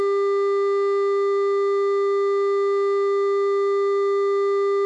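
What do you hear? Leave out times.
Steady broadcast line-up test tone sounding with the colour bars: one loud, unbroken mid-pitched tone with faint overtones, unchanging in pitch and level.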